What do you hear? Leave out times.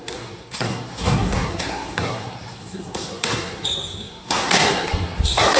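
Squash rally: the hard rubber ball struck by rackets and hitting the court walls and floor, a run of sharp, irregularly spaced impacts, with short high squeaks of shoes on the wooden floor.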